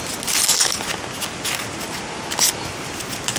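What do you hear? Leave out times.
Handling noise of small parts being worked on by hand.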